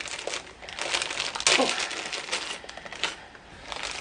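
Thin plastic resealable bag crinkling in short, irregular crackles as it is opened and handled.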